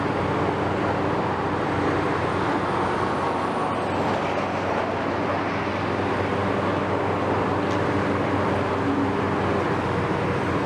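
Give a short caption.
Hitachi 470 excavator's diesel engine and hydraulics running steadily under load as the machine swings and works its demolition attachment.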